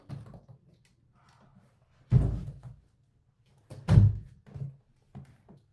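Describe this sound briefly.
Footsteps on a floor indoors: a run of slow, uneven dull thumps.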